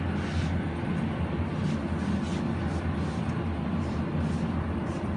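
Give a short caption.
Steady low hum of kitchen machinery, with faint repeated clicks of a knife cutting through a raw whole chicken on a plastic cutting board.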